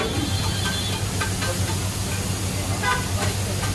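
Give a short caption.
Burger patties frying on a large flat griddle: a steady sizzle over a constant low hum.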